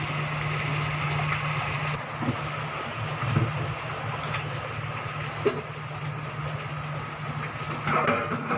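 A steady low hum with an even hiss over it, broken by a few light knocks, and a short cluster of them near the end.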